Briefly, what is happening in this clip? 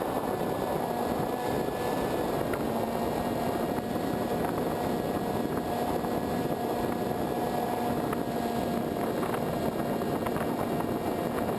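Electric motor and propeller of a Sky Surfer RC glider running steadily in flight, a constant whine over wind rushing past the onboard camera's microphone.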